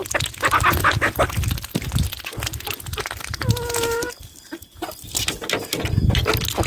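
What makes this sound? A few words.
chicken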